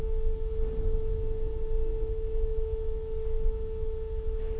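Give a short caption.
A single soft, pure-sounding orchestral note held perfectly steady.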